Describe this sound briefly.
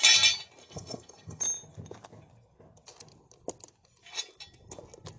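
Small steel parts of a chainsaw attachment kit (saw chain and bolts) clinking and rattling as they are handled.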